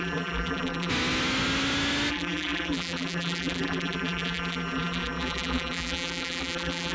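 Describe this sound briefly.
Car engine accelerating.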